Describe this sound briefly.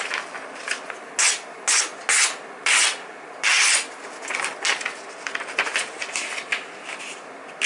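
Kitchen knife with a mirror-polished edge slicing through a hand-held printed catalogue page: three long drawn slices.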